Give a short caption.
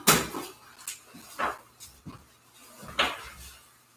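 A series of wooden knocks and thumps from things being handled at an altar.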